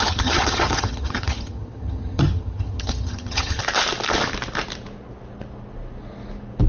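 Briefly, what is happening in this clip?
Foil hockey-card pack wrappers crinkling and tearing as packs are opened by hand, in four bursts, with a few sharp taps in between.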